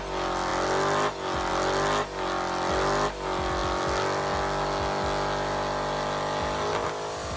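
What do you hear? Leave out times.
Dodge muscle car engine held at high revs during a smoky burnout, its rear tyres spinning on the pavement.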